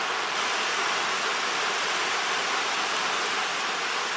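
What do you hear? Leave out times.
Shallow river rushing over rocks and cobbles in a riffle: a steady, even hiss of running water.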